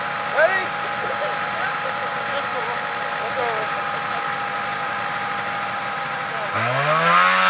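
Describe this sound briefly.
Vintage Ski-Doo snowmobile's two-stroke engine running steadily at low speed.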